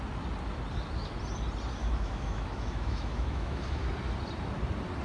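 Steady low outdoor background rumble with faint, short, high chirps now and then.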